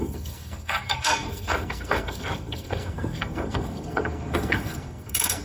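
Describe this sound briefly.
Metal clinks and knocks, some ringing briefly, as a rear brake caliper bracket holding its pads is fitted over the brake rotor.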